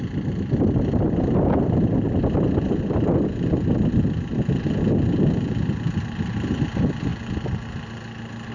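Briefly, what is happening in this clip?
Twin General Electric F404 jet engines of a McDonnell Douglas F-18 Hornet running at ground idle.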